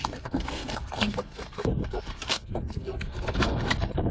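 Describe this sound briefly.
Kayak moving on open water: irregular splashes and knocks against the hull over a low rumble.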